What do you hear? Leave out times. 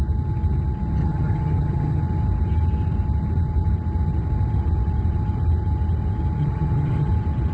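Cabin noise of a Boeing 787 Dreamliner at takeoff power, its Rolls-Royce Trent 1000 engines and the airflow making a loud, steady low rumble through the takeoff roll and initial climb. A thin steady tone sits above the rumble.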